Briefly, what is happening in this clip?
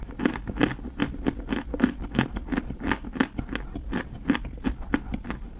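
Close-miked mouth chewing a dry, crumbly white block: a dense, rapid run of crunching and crackling.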